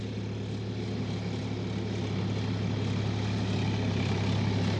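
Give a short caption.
A heavy engine running steadily, a deep even drone.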